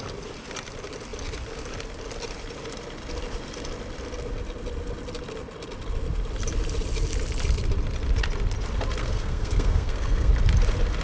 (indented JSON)
{
  "title": "Schwäbisch Gmünd, Germany - Bicycle ride on cobblestone",
  "date": "2014-05-12 16:45:00",
  "latitude": "48.79",
  "longitude": "9.80",
  "altitude": "336",
  "timezone": "Europe/Berlin"
}